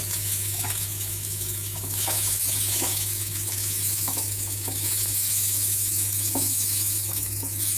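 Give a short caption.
Fried onion, ginger and garlic sizzling in hot oil in a kadhai while a wooden spatula scrapes them out of the pan, with repeated clicks and scrapes of wood on the pan.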